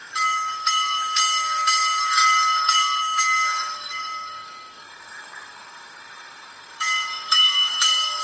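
Steam locomotive bell played by the sound decoder of a Rivarossi H0 Union Pacific Big Boy model as it is started up: a bell struck about twice a second for around four seconds, stopping, then ringing again about seven seconds in.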